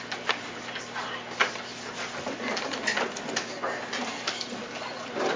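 Classroom of students working at their desks: scattered small clicks and taps of pencils, papers and desks, with a faint murmur of voices now and then.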